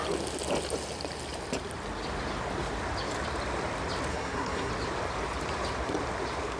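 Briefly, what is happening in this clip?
Shallow rocky mountain stream flowing, a steady rush of water.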